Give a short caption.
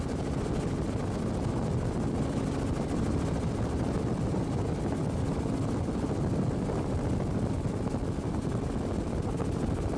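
Helicopter in flight, its rotor and engine running steadily with an even drone.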